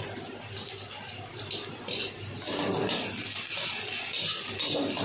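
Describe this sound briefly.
Chopped shallots, garlic and ginger frying in hot oil in a wok, a steady sizzle with clinks and scrapes of a spatula stirring them.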